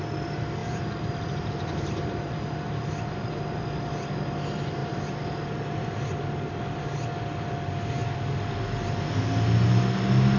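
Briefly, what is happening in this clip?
A diesel railcar's engine idling.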